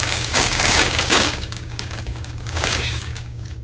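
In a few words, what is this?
plastic bag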